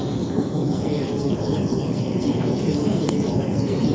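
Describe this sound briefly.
Steady outdoor background noise with a continuous high-pitched whine and faint chirps.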